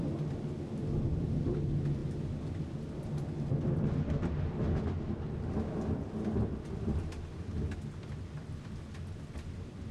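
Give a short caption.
Thunderstorm: steady rain falling.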